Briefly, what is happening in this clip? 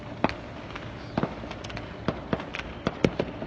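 Fireworks going off all around: many sharp, irregular bangs and pops, some loud and many fainter, with a few brief whistles.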